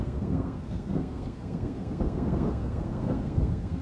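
Wind buffeting the microphone outdoors by the water, a low rumble that rises and falls.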